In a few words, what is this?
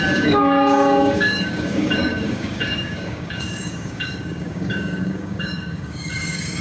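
diesel locomotive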